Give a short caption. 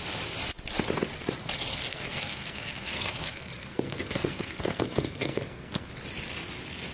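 Fresh damask rose petals rustling faintly as they are spread and dropped by hand onto a cloth sheet, with many soft light ticks.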